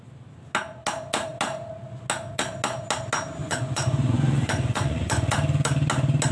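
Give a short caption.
Claw hammer gently tapping a ball bearing into the steel hub of a tricycle sidecar's spoked wheel.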